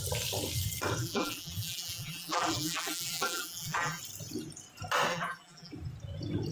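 Metal ladle scraping and clanking against a wok while vegetables and paneer are stir-fried in sizzling oil. The strokes come irregularly, every half second to a second, with the loudest about five seconds in.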